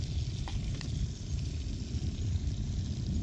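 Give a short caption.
Barramundi fillets sizzling gently in butter in a small pan over a low campfire, with a spoon stirring in the pan and a few sharp clicks scattered through, over a steady low rumble.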